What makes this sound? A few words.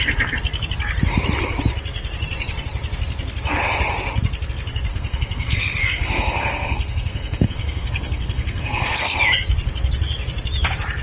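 animal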